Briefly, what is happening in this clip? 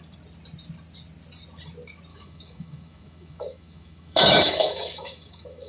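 Steel wok and metal spatula.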